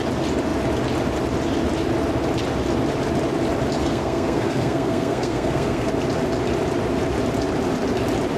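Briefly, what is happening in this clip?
Heavy rain falling steadily, a dense hiss with many sharp drop ticks.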